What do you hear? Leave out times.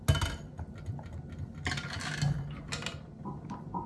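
Wooden chopsticks clicking and scraping against a perforated stainless-steel colander while picking food out of it: two quick runs of sharp clicks.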